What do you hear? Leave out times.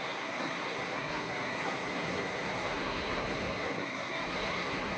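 Train standing at the platform.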